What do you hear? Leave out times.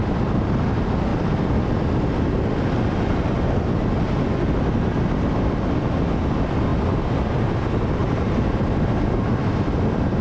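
Steady road noise of a car cruising at expressway speed: an even rumble of tyres and wind that does not change.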